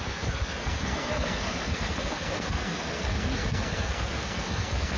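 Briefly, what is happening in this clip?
Shallow stream running over rocks and a small weir: a steady rushing babble with an uneven low rumble underneath.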